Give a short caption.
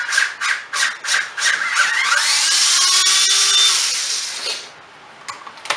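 Power drill-driver backing screws out of a Stihl BR420 blower engine.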